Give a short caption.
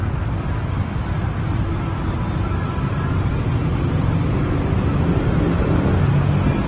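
A car driving in city traffic: steady engine and road noise.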